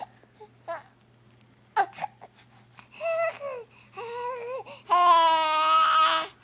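Baby babbling and cooing in a string of short vocal sounds, then one long, loud held coo just past the middle.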